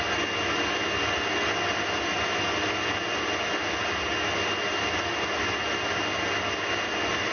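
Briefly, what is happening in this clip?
Vacuum cleaner motor running steadily with a high whine, pulling air through a vacuum-forming table to draw a PETG sheet down over the moulds.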